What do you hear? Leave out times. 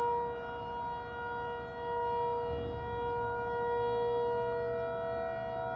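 Federal Signal 508-128 rotating dual-tone electromechanical siren sounding its steady Alert signal, a loud held chord with no rise or fall in pitch.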